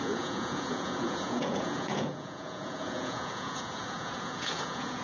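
Steady buzzing of a honeybee swarm clustered on a cut branch, with two sharp knocks a little over a second in and a lighter one near the end.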